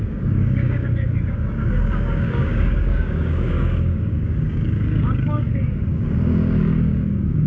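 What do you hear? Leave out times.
A motor vehicle engine running steadily at a low idle, with voices talking in the background.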